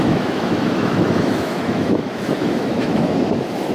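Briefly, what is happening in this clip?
Strong wind gusting across the camera microphone in a beach sandstorm: a low, unsteady rumble that rises and falls with the gusts.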